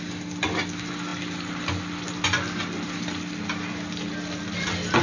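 Pieces of cheese frying in oil in a skillet, a steady sizzle, with a spatula knocking and scraping against the pan a few times as the pieces are turned.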